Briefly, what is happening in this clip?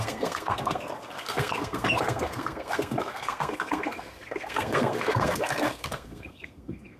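Young ducks splashing and paddling in a sink full of water, with soft high peeping.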